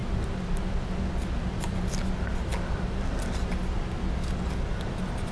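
Cardstock card pieces being handled and pressed together by hand: faint, scattered light clicks and paper rustles.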